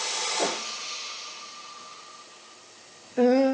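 Compressed air hissing as the Morgan G-100T injection molding machine's pneumatic clamp closes on the mold: a steady hiss with a faint whistle in it, fading away over a couple of seconds. The clamp does not quite close fully on the mold.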